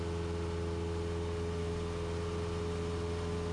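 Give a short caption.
Cessna 172S's four-cylinder Lycoming engine and propeller droning steadily at constant power, heard from inside the cabin. The pitch holds level throughout, with no revving up or down.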